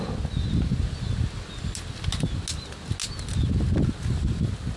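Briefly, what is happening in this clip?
Small fire of dry twigs and straw crackling.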